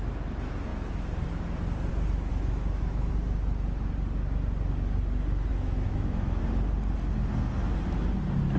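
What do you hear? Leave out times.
Toyota Altezza with an HKS bolt-on turbo kit, its engine idling steadily, heard at the rear by the tailpipe.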